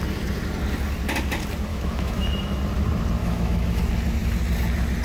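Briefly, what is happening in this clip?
Ford F350 Super Duty dually pickup slowly towing a Grand Design Solitude fifth-wheel trailer out of its site. A low, steady engine rumble runs throughout, with a few sharp clicks or knocks along the way.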